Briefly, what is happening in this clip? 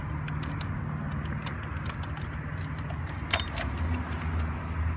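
Light metal chain clinking and sharp plastic clicks as the hand-cranked winch of a Bruder toy mobile crane is worked: a handful of separate clicks, over a low steady hum.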